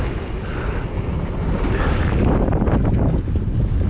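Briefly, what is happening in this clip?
Wind buffeting the microphone while a mountain bike rolls along a trail, a constant heavy rumble with a few scattered clicks and rattles.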